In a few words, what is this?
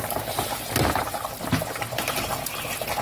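boiling broth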